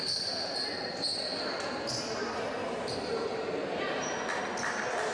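Basketball game sounds on a hardwood court: high-pitched sneaker squeaks coming one after another, a basketball bouncing, and background voices in the gym.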